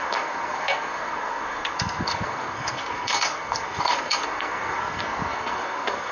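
Scattered light clicks and taps from hands working on a stationary BSA B40 trials motorcycle, with a sharper cluster of clicks about halfway through; the engine is not running.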